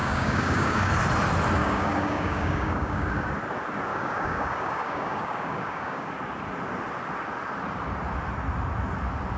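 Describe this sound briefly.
Distant roar of an Airbus A380's four jet engines at low taxi power, a steady rush that swells and eases.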